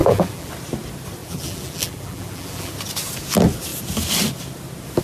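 Handling noise as rolls of washi tape are sorted: a few light clacks just after the start, then one sharper, louder knock about three and a half seconds in.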